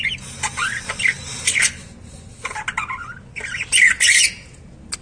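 A flock of budgerigars chattering and squawking: short scratchy calls through the first half, then a louder burst of harsh squawks about three and a half seconds in.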